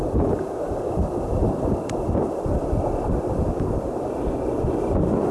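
Wind buffeting an outdoor microphone: a low rumble broken by irregular thumps.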